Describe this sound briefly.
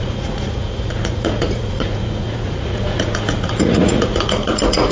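A small wire whisk beating egg, sugar, milk and oil in a mug, clinking quickly against the mug's sides in two longer bursts, with single knocks in between.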